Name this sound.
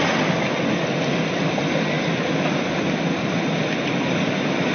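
rushing noise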